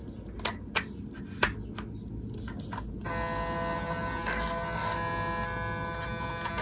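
A few light plastic clicks as the facial cleansing brush is handled, then, about halfway through, its small motor switches on and buzzes steadily. It vibrates rather than spins, although the owner expected it to spin.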